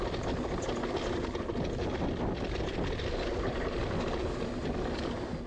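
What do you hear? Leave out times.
Wind buffeting the camera microphone as a mountain bike rides fast down a dry dirt singletrack, with tyre rumble and a steady run of small knocks and rattles from the bike over the bumps.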